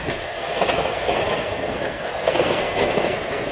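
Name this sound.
train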